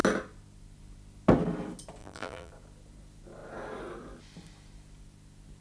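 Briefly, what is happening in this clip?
Glassware and a bottle handled on a hard bar counter.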